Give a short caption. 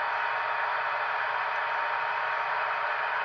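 Märklin H0 model electric locomotives running slowly on the layout: a steady whirring hum of the motors and wheels on the track, with one steady tone running through it.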